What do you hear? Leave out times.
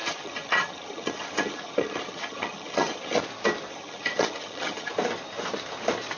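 Hand-turned Torx screwdriver driving a screw into a dishwasher's lower guard.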